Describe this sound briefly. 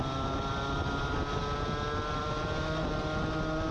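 Small moped engine running under way.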